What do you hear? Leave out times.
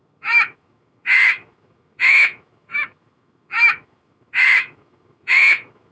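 Lappet-faced vulture calling.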